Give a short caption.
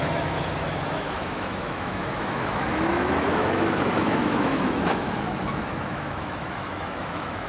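Diesel articulated lorries driving through a road junction one after another, engines pulling and accelerating, with tyre noise and passing cars.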